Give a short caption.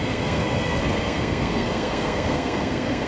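An SOB Stadler FLIRT electric multiple unit passes close by.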